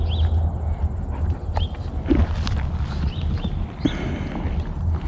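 Dogs crowding close for treats: a few faint, short, high-pitched squeaks and scattered sharp clicks over a steady low rumble.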